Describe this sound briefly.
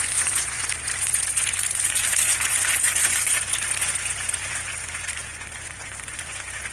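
Water spraying from a garden hose onto leafy sapodilla grafts and their hanging plastic bags.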